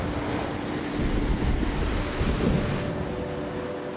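Ocean surf breaking on a beach, a steady wash of noise that grows louder about a second in, with wind buffeting the microphone.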